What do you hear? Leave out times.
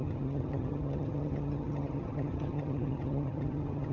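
Heavy vehicle engine running steadily at idle.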